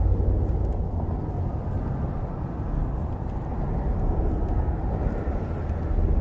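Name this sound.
traffic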